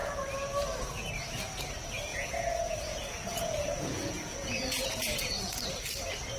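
Outdoor ambience with birds chirping and a steady high-pitched whine, and a few sharp clicks about five seconds in.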